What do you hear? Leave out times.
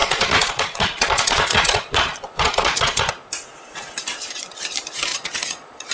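Two metal spatulas rapidly chopping cookies into ice-cream base on a steel cold plate for rolled ice cream: fast clacking of blade edges on the metal, in two long runs with a sparser stretch between.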